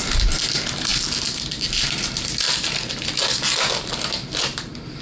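Foil wrapper of a Pokémon trading card booster pack being torn open and crinkled in the hands: a run of irregular crackling rustles that stops about five seconds in.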